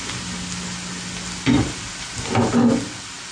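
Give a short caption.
Chopped onions sizzling in oil in a non-stick frying pan while a wooden spatula stirs and scrapes them, with small clicks throughout.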